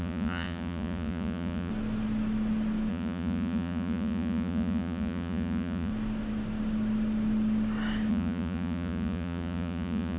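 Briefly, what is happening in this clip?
A space heater running with a steady low hum.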